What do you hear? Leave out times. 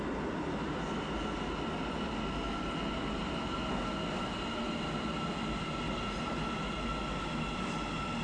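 Metro train running in its tunnel: a loud, steady rumble with high whining tones over it that drift slightly in pitch.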